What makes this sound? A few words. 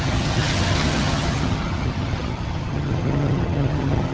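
sea waves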